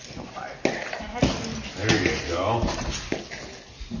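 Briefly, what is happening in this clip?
Sneakers knocking and scuffing against the holds and panels of an indoor climbing wall as a child climbs, a few sharp knocks at irregular intervals, with faint voices in the room.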